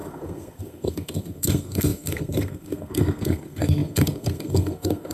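A Torx T25 screwdriver turning screws into a Stihl MS 150 TC chainsaw crankcase: irregular light clicks and scrapes of the bit and screws, several a second. The screws are being run in loosely, not yet tightened.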